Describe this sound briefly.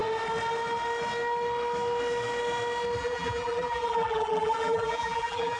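A siren wailing in one long tone.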